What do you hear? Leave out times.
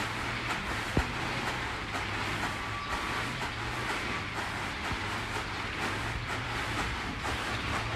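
Rice grain being winnowed with round woven bamboo trays, pouring from the trays onto a concrete floor in a steady sandy hiss, over a low steady hum.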